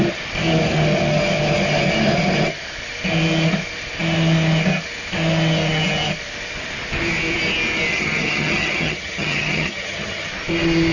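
Handheld angle grinder with an abrasive disc grinding the steel face of a large meat cleaver blade. The grinder runs throughout, worked across the steel in a series of passes of one to two seconds with brief lulls between them.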